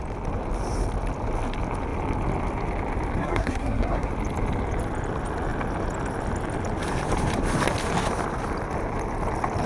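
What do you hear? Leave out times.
Wind buffeting the microphone over the rumble of a Blokart land yacht rolling fast across a dry lakebed.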